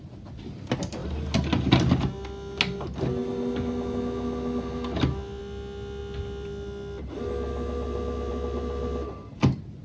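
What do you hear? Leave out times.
A VHS player's tape-loading mechanism clicking, clunking and whirring in several bouts as a cassette is pushed in, drawn in and thrown back out. The player keeps ejecting the tape instead of playing it.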